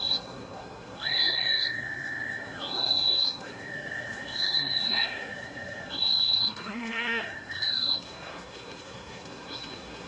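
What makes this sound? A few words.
whistle, sheep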